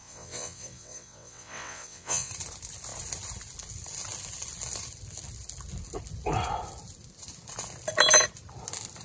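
Two faint animal calls, a short one about two-thirds of the way in and a louder, higher one about a second and a half later, over a faint steady hiss with a few light clicks.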